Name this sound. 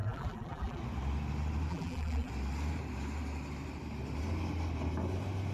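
truck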